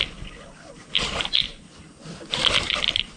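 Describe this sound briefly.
Baitcasting reel clicking in five short, crackly bursts as a lure is worked and a fish is hooked and reeled in.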